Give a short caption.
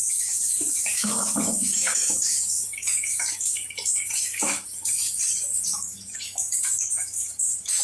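Chicken pieces deep-frying in a pot of hot oil, with an egg frying in a pan.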